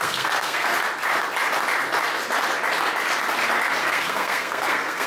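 An audience applauding with many hands clapping, steady throughout.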